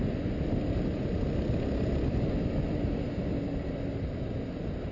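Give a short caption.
Honda CBR250R single-cylinder engine running on the move, under heavy wind rumble on the camera microphone.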